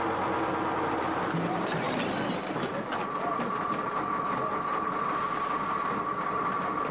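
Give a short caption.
Box truck's engine running under load as it tows another truck on a cable.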